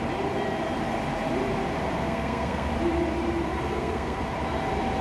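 Diesel railcar of the Aru Ressha sweets train running at the platform, a steady deep rumble with no sudden changes.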